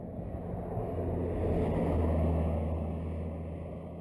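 A motor vehicle passing the bike: engine hum and road noise swell to a peak about two seconds in, then fade, with wind on the microphone.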